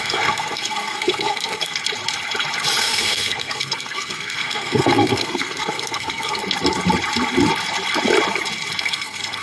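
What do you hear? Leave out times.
Underwater scuba breathing.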